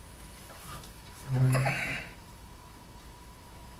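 A brief wordless vocal sound from the man, a short grunt-like murmur about one and a half seconds in, over quiet room tone with a faint steady high tone.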